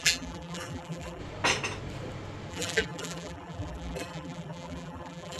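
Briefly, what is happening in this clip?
Kitchen dishes and utensils clinking and knocking, a string of separate knocks over a steady low hum.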